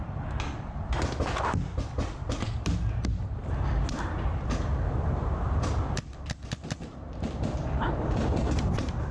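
Paintball markers firing in scattered shots, with a quick string of cracks about five and a half seconds in, over a steady low rumble.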